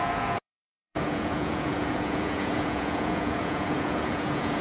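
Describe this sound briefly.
Aluminium coil colour-coating line running.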